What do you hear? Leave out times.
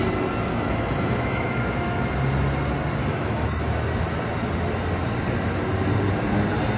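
Amtrak passenger train pulling away behind an ACS-64 electric locomotive.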